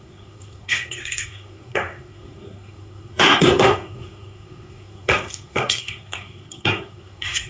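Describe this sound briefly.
Eggs cracked on the edge of a plastic mixing bowl.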